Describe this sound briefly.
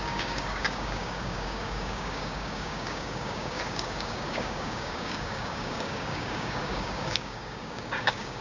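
Diesel freight train rolling slowly away along the track: a steady rumble of the locomotive and wheels on rail, with a few sharp metallic clanks.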